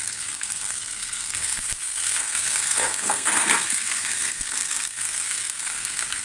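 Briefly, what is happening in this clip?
Potato wedges and other cut vegetables frying in hot oil in a kadai: a steady sizzle, flaring briefly a few times as more pieces go into the pan.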